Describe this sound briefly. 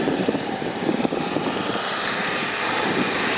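Chevrolet Niva's engine running under load with its wheels spinning and churning through deep snow.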